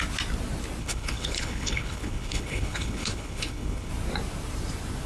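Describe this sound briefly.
Small, sharp metallic clicks of a precision screwdriver and tiny screws against a lens's metal bayonet mount.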